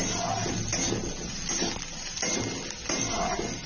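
Sliced onion, curry leaves, dried red chillies and mustard seeds sizzling in hot mustard oil in a steel kadai. A metal spatula stirs them and scrapes the pan in strokes a little more than once a second.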